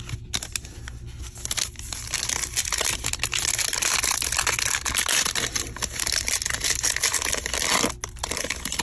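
Foil wrapper of a Panini Prizm basketball card pack being torn open and crinkled: a dense crackling rustle that starts about one and a half seconds in and goes on in fits until near the end.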